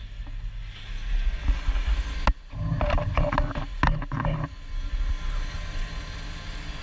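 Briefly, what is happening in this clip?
Tractor engine running steadily under heavy load while pulling a ripper through hard clay, heard from outside the cab.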